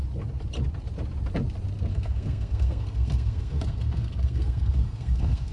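Inside the cab of a Chevy 2500HD pickup driving in the rain: a steady low rumble from the engine and the tyres on the wet road, with scattered ticks of rain and the wiper blades on the windshield.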